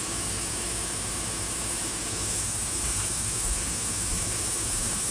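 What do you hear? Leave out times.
Harbor Freight double-action, suction-feed airbrush spraying paint in a steady, high hiss of air, swelling slightly a few times, over a steady low hum.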